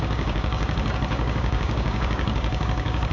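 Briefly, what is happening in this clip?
Antique pulling tractor's engine idling steadily while hooked to the weight-transfer sled, with no revving.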